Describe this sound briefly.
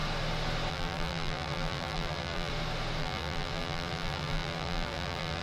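Steady background hum and hiss, even and unchanging throughout.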